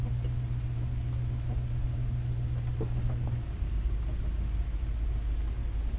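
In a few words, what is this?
motorhome engine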